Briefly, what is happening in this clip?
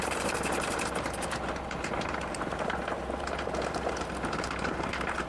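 Rapid, continuous clicking and rattling of a hand tool and metal parts being worked on a car's frunk latch assembly.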